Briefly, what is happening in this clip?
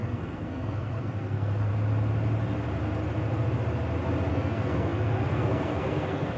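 Inside a moving bus.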